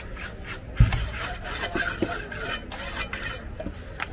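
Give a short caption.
A long fish-cutting knife being sharpened on a handheld steel rod: repeated quick scraping strokes of blade on metal.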